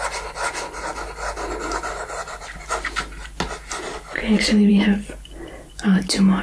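A pen writing on paper, a soft, faint scratching. Twice in the second half it is broken by short soft murmurs or hums of a woman's voice.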